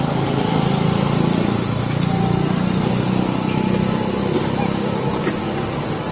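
Steady, high-pitched insect chorus, with a low rumble underneath.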